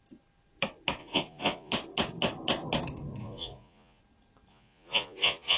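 A hand cutting tool clicking shut about four times a second as it bites into hard privet deadwood to break it up, with faint crackling of the wood under the later cuts; after a pause, a few more quick cuts near the end.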